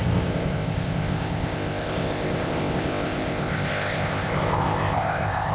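Chevrolet Silverado ZR2 pickup's engine working hard under load as it tows a trailer up a steep sandy hill: a steady, loud drone that eases off slightly near the end.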